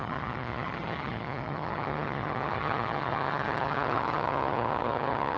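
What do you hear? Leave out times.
Boeing C-32A (military Boeing 757) with its two Pratt & Whitney PW2040 turbofans at take-off power on the runway: a steady, loud jet roar with a high turbine whine.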